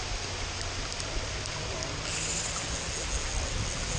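Fast, shallow river water rushing steadily around the wading angler. A few faint clicks come in the first two seconds, and the hiss turns brighter about two seconds in.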